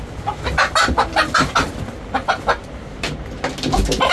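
Chickens clucking in a string of short clucks, with a louder, longer call about four seconds in.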